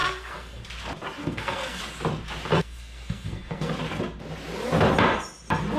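White IKEA KALLAX flat-pack shelf panels being pulled from their cardboard box and set down: cardboard scraping and rustling, with several knocks of the boards against each other and the box.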